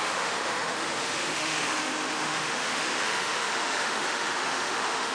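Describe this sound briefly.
V8 muscle-car exhaust drone at freeway cruising speed, under steady road and wind noise.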